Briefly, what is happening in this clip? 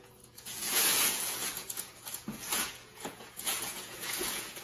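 Gift-wrapping paper being ripped and crumpled off a large cardboard box, in two longer tearing rips with smaller rustles and crinkles between.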